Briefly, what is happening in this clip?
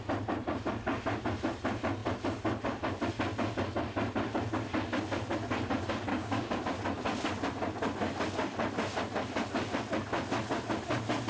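Steam locomotive hauling a long freight train.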